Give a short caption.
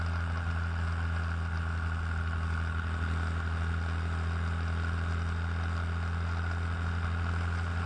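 Honda Grom's 125 cc single-cylinder engine running at a steady road cruise, with wind rush over the bike.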